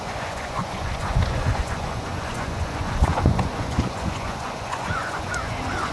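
A ridden dressage horse's hoofbeats on the arena footing: a run of dull, fairly quiet thuds.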